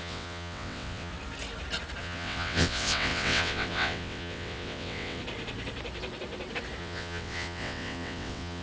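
Siberian husky panting steadily, close to the microphone, with a burst of rustling and clicks around three to four seconds in.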